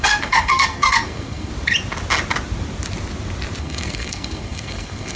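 Budgerigars giving a quick run of soft, short chirps about half a second in, then two more single chirps, followed by scattered faint clicks.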